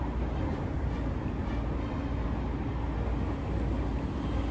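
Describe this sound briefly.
Electric commuter train running at speed, heard from inside the carriage.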